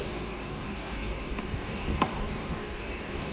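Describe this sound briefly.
Tennis ball hit with a racket and bouncing on a hard court: a few sharp pops.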